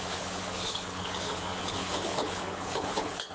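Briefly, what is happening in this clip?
Schezwan noodles and vegetables sizzling in a wok over a high gas flame, while a metal ladle scrapes and clanks against the wok as it is tossed and stirred.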